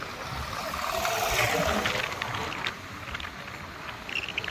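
Wind rushing over the microphone of a Yamaha Aerox scooter riding along a dirt road, with the scooter's engine and tyres on the unpaved surface running underneath.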